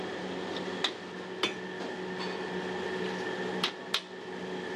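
Metal wok spatula clanking sharply against a steel wok about five times as noodles are stir-fried, over a steady frying hiss and a low hum.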